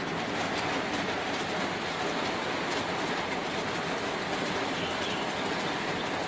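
Steady, even rush of water noise from floodwater flowing through a flooded street.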